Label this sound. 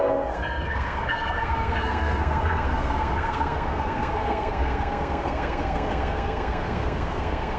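freight train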